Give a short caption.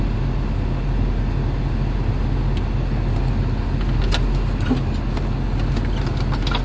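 Plastic wiring-harness connectors and a car stereo head unit clicking and knocking as they are handled in a dashboard, over a steady low hum.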